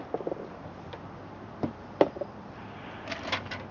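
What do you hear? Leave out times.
White plastic pool return-jet parts being unpacked and handled, with irregular clicks, taps and knocks as pieces are picked up, turned over and set down.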